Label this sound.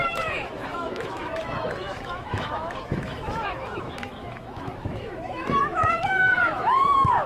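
voices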